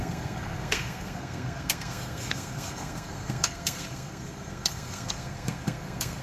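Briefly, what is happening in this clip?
Steel spatula stirring a potato and capsicum stir-fry in a stainless-steel pan, scraping and clinking irregularly against the metal, over a steady low hum.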